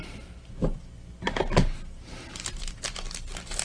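Foil wrapper of a Panini Mosaic basketball card pack crinkling in gloved hands as it is picked up off the stack and handled: faint scattered crackles and rustles, growing denser near the end.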